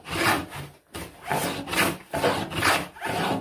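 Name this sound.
hand plane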